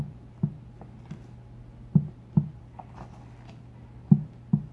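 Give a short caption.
Silicone spatula folding meringue into cake batter in a glass bowl.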